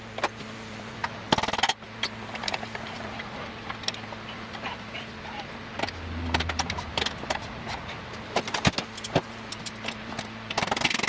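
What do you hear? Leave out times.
Metal clinks, taps and rattles of hand tools and the wheel axle being worked out of an Indian FTR1200 motorcycle's wheel, with a few longer scrapes. The axle is bone dry and binds, so a quick job turns into a long struggle.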